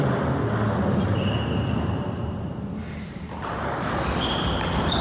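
Table tennis ball clicking off the bats and table during a rally that starts about halfway through, with a few short high squeaks.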